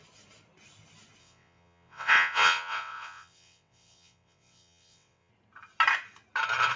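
Aluminium idli plates clinking and clattering against each other as they are handled and stacked. The clatter comes in a loud cluster about two seconds in and twice more near the end, with faint scraping between.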